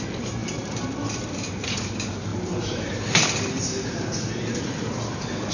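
Supermarket hall background noise with faint distant voices, and one sharp clatter about three seconds in.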